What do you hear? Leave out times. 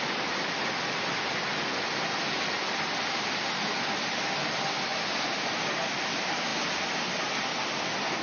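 Rushing water of a log flume ride, a loud, steady, even rush with no breaks.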